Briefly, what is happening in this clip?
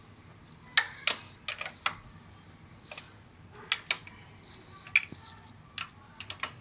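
Hand wrench working the bolts of a Toyota 2E engine's cylinder head as it is fitted: scattered sharp metallic clicks and taps, irregularly spaced, some single and some in quick little runs.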